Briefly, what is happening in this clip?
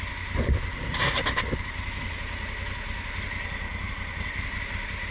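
2020 Honda Africa Twin's 1084 cc parallel-twin engine idling steadily at a standstill.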